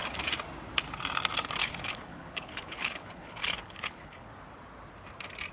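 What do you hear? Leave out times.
Irregular clicks, taps and scrapes of a long-handled metal grabber tool working along the top of a stone wall.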